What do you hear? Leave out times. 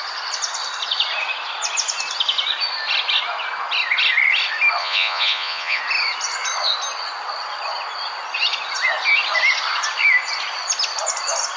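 Birds chirping and calling in many short notes over a steady, high, unbroken insect trill.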